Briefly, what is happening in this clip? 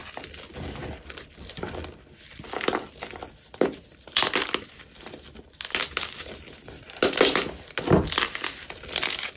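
Hands crushing and crumbling a block of SPRI gym chalk dusted with purple Holi powder: irregular sharp crunches and snaps, with softer powdery rustling between them as the crumbs are squeezed.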